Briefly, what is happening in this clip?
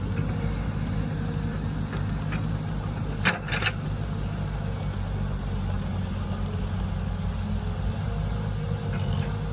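Diesel engine of a Caterpillar hydraulic excavator running steadily as it digs and loads soil into a dump truck, a low, even drone.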